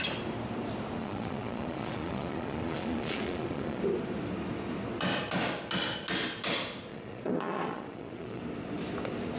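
Hammer blows on steel parts of a Jeep's front suspension: a couple of isolated strikes, then a quick run of five blows about three a second, then one heavier strike with a short ring.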